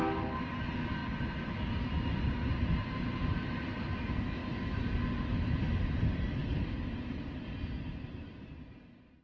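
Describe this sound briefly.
Train horn sounding four blasts, long, long, short, long, over the steady low rumble of the train.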